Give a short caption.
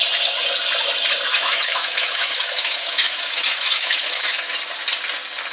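An egg frying in hot oil in a wok: a steady sizzle thick with crackles and pops.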